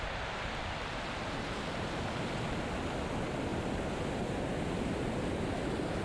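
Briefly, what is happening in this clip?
Ocean surf breaking and washing up a pebbly beach: a loud, steady rush of white water.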